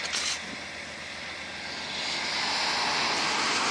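Several GE diesel locomotives running as they lead a train, heard as a broad drone that grows louder from about two seconds in as they approach.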